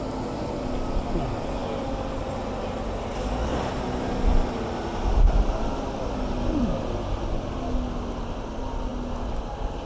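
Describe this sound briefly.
Heavy-haulage lorry running slowly past while hauling a steam locomotive on a low-loader trailer: a steady diesel engine drone whose pitch drifts a little.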